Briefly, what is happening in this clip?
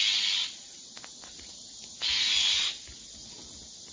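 Bull-headed shrike at its nest in a tree, giving a series of harsh, hiss-like rasping calls.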